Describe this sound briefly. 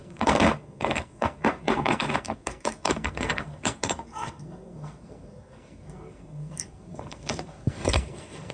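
Hard lumps of grey edible clay (nakumat) clattering and knocking against each other as a hand rummages through them in a cardboard box.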